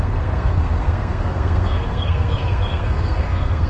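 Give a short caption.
A steady low rumble of wind on the microphone.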